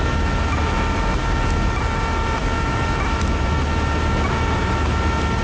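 Cessna 152's four-cylinder Lycoming engine at idle power while the plane glides on final approach, heard inside the cockpit as a steady low drone with air rushing past. A steady high-pitched whine of several tones sits over it, with a slight regular hitch about every second and a quarter.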